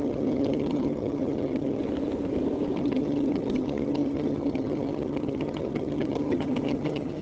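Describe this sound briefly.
Model train running steadily along the track, a continuous low rumble and whir of its motor and wheels with occasional light clicks, heard from on board.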